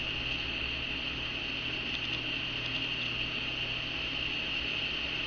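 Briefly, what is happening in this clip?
Steady background noise of a small room: a constant hiss over a low hum.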